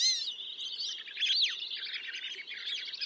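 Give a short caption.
Lesser whistling ducks calling.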